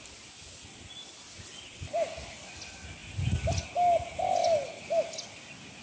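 A spotted dove, a caged decoy bird, cooing one phrase of about five coos over some three seconds, one note near the end held longer than the rest. A brief low thump comes about three and a half seconds in.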